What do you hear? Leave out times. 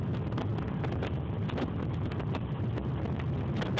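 Bass boat's outboard motor accelerating.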